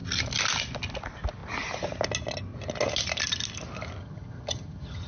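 Small loose metal and plastic parts of a broken toy robot clinking and clattering against a tile floor, in several short bursts of sharp clicks.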